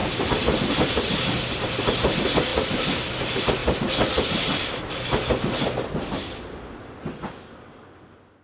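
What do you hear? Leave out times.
The coaches of the 'Seven Stars in Kyushu' cruise train rolling past, wheels clattering over the rail joints.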